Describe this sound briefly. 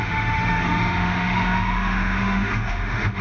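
Group A rally car's engine heard from inside the cabin at racing pace, its pitch climbing and dropping back again and again, with road and drivetrain noise.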